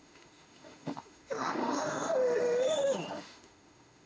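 Chihuahua growling at a larger dog. The growl starts about one and a half seconds in, lasts about two seconds with a wavering high note in the middle, then stops.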